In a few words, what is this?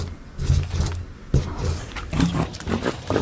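paint roller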